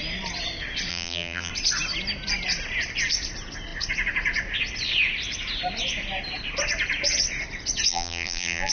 Rural Sound - Birds 3
| - Description - |
Ambient sound of birds singing in a very calm rural area